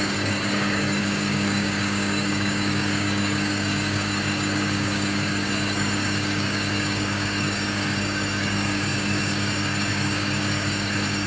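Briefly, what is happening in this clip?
Samsung Ecobubble 8 kg front-load washing machine on its spin cycle, the drum motor running with a steady hum and whine.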